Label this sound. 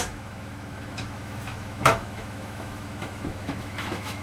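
rooster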